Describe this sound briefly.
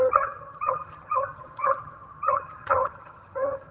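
Beagles baying while running a rabbit.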